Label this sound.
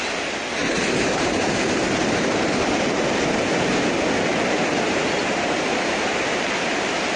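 ocean waves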